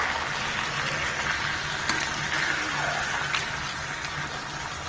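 Chicken curry gravy simmering in a kadhai, a steady sizzling bubble, with a little water just added. A spatula knocks against the pan twice near the end.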